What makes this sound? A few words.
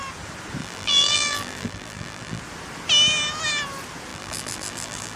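cat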